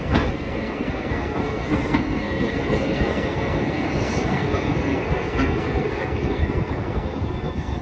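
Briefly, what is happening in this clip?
Coal hopper wagons rolling past with a steady rumble and the clickety-clack of wheels over rail joints.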